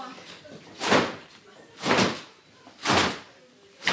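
A large woven checked cloth being shaken and flapped, three short loud whooshing snaps about a second apart. A woman's voice trails off at the very start.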